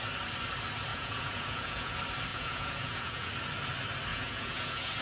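Chicken curry bubbling and sizzling in a frying pan: a steady hiss with a low hum underneath.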